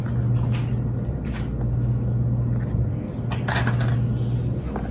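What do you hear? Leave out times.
A few faint, brief rustles of a paper cookie wrapper as Chessmen butter cookies are taken out and laid on the pudding, over a steady low hum.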